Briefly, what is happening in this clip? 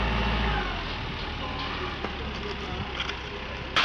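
A vehicle engine idling under a steady yard din, mixed with voices.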